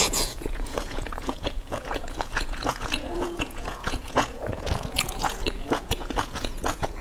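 Close-up eating sounds: biting into and chewing a pan-fried stuffed flatbread, a quick irregular run of small crunches and mouth clicks.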